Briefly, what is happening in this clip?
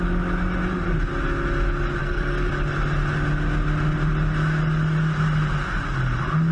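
In-car sound of a Spec Racer Ford's four-cylinder engine at racing speed, with a steady rush of wind and road noise.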